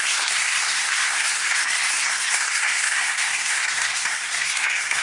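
Audience applauding, a dense, steady clapping from many hands.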